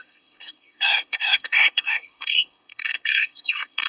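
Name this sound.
bird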